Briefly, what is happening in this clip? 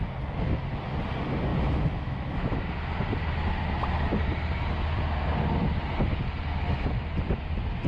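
Songthaew pickup truck under way, heard from its open-sided rear bench: engine and road rumble with wind buffeting the microphone.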